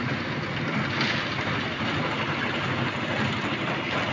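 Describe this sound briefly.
Concrete-mixing machinery and the ladder-lift hoist running steadily during a slab pour, with a couple of sharp clanks along the way.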